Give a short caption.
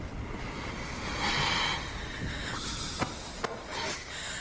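Breathing and kissing sounds between two people.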